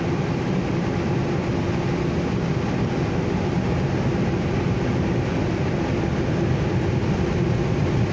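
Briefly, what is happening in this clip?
Automatic car wash air dryer blowers running, heard from inside the car.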